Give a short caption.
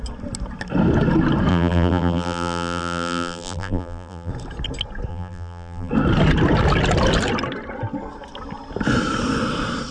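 Underwater water noise on the camera.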